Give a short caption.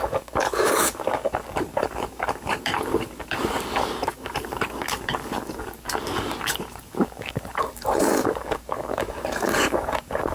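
Close-miked eating of spicy cold mixed noodles (bibim naengmyeon): noodles slurped in and chewed, with a steady run of short wet mouth clicks and bites.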